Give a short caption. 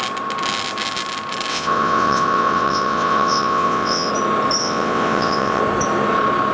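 Metal lathe drilling a round blank with a roughly 1-inch twist drill fed from the tailstock, its speed turned down a little. A steady high whine runs under the grinding noise of the cut.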